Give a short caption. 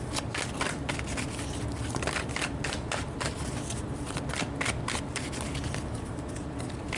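A tarot deck being shuffled by hand: runs of quick card clicks, with short pauses now and then.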